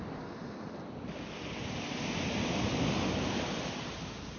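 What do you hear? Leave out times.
Ocean surf on a sand beach.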